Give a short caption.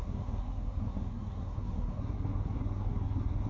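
BMW R1200 GS Adventure's boxer twin engine running steadily while riding.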